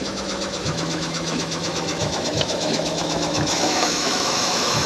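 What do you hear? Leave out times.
Robodyssey Mouse robot's drive motors whirring as it drives itself along the maze.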